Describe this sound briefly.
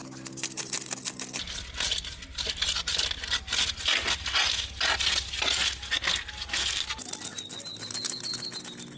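A knife scraping the scales off a whole fish on a concrete floor.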